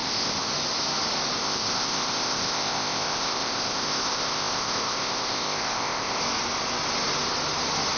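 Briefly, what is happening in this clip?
Plastic recycling line machinery running: a loud, steady dense noise with a low motor hum underneath.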